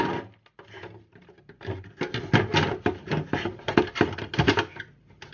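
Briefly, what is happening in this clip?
Hard plastic model-kit body parts and a plastic parts bag being handled: irregular bursts of rustling and light clicking clatter, separated by short pauses.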